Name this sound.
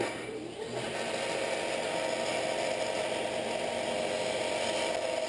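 disc sander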